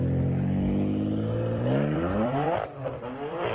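BMW M4's twin-turbo straight-six engine held at steady high revs, then climbing steeply in pitch before cutting off abruptly a little over two and a half seconds in. After the cut it runs on, rougher and lower.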